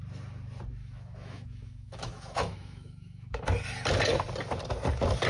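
Hands handling Beyblade toy parts: scattered light clicks, then, from about three seconds in, a loud irregular run of clicking, rattling and rustling that stops shortly before the end. A steady low hum runs underneath.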